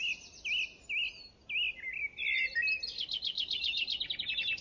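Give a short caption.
Small birds chirping: runs of short, high chirps and fast trills in bursts with brief pauses between.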